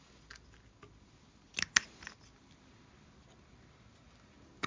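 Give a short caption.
Close-up handling of small plastic containers and pieces over a glass dish of slime: scattered sharp clicks, taps and rustles, with foam beads and sprinkles poured in.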